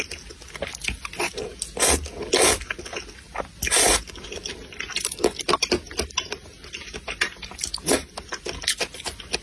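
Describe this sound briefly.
Close-miked eating of rice noodles in broth: noodles slurped and chewed, in a run of short, irregular wet mouth sounds.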